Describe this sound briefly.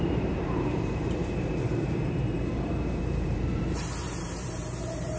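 R68 subway train pulling into an underground station and stopping: a loud rumble of wheels on rail, with high wheel and brake squeals as it slows.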